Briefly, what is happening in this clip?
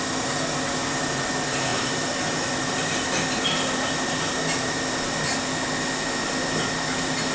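A small motor whirring steadily.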